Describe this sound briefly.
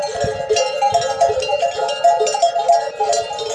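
Many camel bells jangling and clanking together without a break as a herd of camels walks.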